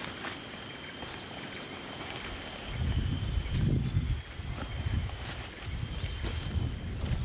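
Insects droning in one steady high-pitched tone that stops shortly before the end, over the rustling and low thumps of a backpack being unpacked by hand.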